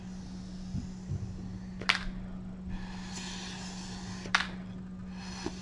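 Sucking through a plastic drinking straw to pick up cereal marshmallows, with a faint airy hiss, and three sharp, light clicks: about one and a half seconds in, about four seconds in, and near the end.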